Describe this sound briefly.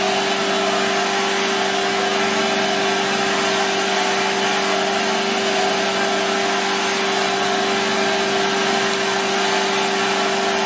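Belt polishing machine grinding the inside of a stainless steel dish head, its abrasive belt running over a contact wheel against the metal: a steady whine over a dense, even hiss, unbroken throughout.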